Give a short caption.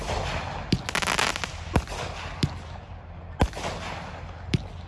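Sky Bacon Jewelry Box, a 19-shot 200-gram consumer firework cake, firing its shots in sequence.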